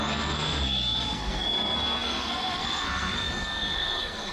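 Small electric RC ERA C189 MD500 model helicopter hovering at a distance, its motor and rotors making a steady high whine. Wind rumbles on the microphone, most strongly over the first second or so.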